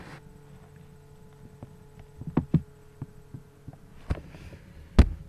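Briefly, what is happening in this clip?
Handling noise close to the camera: a few scattered knocks and bumps.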